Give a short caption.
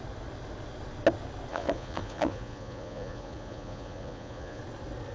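Sharp clicks and knocks from things being handled at a countertop electric grill.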